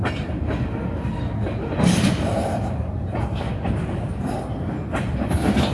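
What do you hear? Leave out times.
Loaded centerbeam lumber flatcars rolling slowly along the track: a steady rumble of steel wheels on rail with irregular clanks and knocks.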